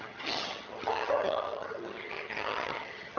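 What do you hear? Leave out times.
A woman's nervous, uncontrollable fit of laughter in irregular breathy bursts, over a steady low hum.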